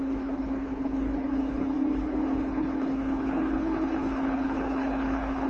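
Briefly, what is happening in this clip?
Boeing 777-300 jet engines running at taxi idle: a steady drone with a low hum at one pitch. It grows a little louder.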